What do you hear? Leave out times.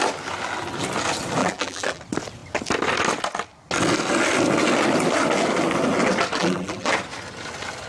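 Skateboard wheels rolling over a rough, cracked driveway.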